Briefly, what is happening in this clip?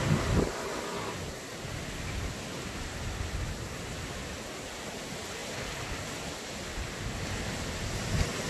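Heavy thunderstorm rain falling steadily.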